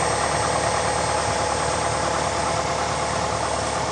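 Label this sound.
aircraft engine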